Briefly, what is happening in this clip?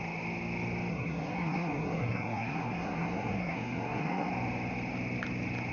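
An engine running steadily.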